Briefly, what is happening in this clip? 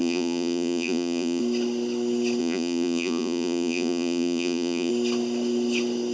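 Treadmill running with a steady motor hum.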